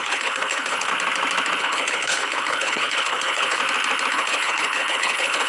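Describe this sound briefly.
Antique water-cooled Stirling hot-air engine running steadily, with a rapid, even ticking from its moving parts.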